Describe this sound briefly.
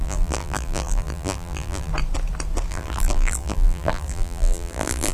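Close-miked biting and chewing of frozen ice cream bars: the hard coating and crunchy bits crack and crunch in many sharp bites, with softer chewing between them.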